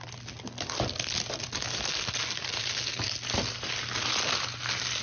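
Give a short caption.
Thin cheap plastic wrap being peeled off a DVD case and crumpled, crinkling irregularly.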